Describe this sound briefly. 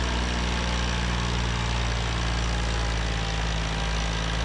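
Sonalika DI-35 tractor's three-cylinder diesel engine running steadily under heavy load while hauling a trolley heaped with sand.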